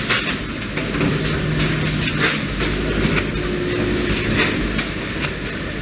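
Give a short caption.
Conveyors and automatic baling machine of a rice packing line running: a steady mechanical din with irregular clicks and knocks throughout.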